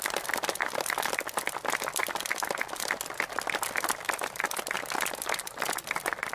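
Wood fire in a beacon brazier crackling, with a dense, irregular run of sharp pops and snaps.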